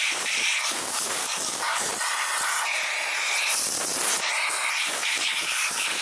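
Steady hiss of air rushing through a hose nozzle as it is worked over the bare sheet metal of a sanded car engine bay, clearing dust and debris. The tone shifts as the nozzle moves, and the sound cuts off abruptly at the end.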